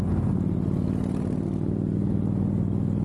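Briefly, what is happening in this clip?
Vehicle engines running steadily at cruising speed, a low engine drone that holds a fairly even pitch over a rushing road noise.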